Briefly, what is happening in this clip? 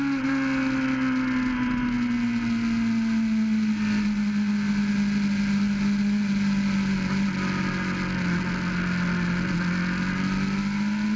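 Honda CBR600RR's inline-four engine at speed on a race track, picked up by an onboard camera with wind rushing past.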